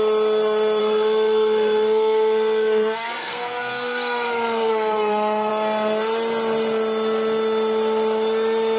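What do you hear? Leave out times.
Handheld electric power tool cutting wood: a steady motor whine with many overtones, its pitch sagging now and then as the cutter bites.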